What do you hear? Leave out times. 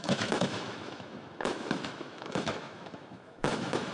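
Aerial fireworks shells bursting overhead in a steady barrage.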